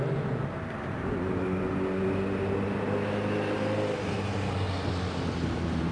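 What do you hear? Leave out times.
A large engine running steadily, its pitch shifting several times.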